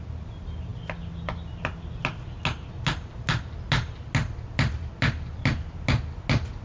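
A hand tool striking in a steady rhythm: fifteen sharp, evenly spaced knocks, about two and a half a second. They start about a second in and grow louder.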